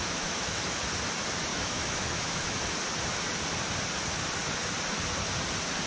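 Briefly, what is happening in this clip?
Steady rushing of water pouring through a dam's spillway gates into the river below.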